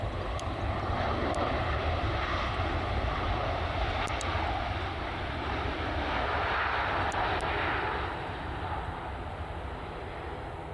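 Jet engines of a Boeing 737 airliner running as it moves along the runway: a steady rushing roar that swells twice and eases off near the end. A few sharp clicks sound over it, the loudest a little before halfway.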